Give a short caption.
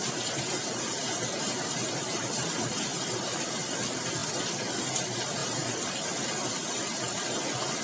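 Heavy rain pouring steadily in a storm, one even hiss with no let-up.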